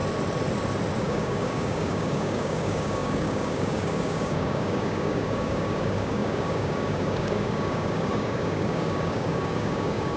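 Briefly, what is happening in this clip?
Steady whooshing hum of a fiber laser marking machine running while it marks a plastic circuit breaker housing, with a faint high tone that comes and goes.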